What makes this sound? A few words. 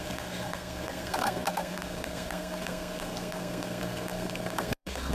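tuning fork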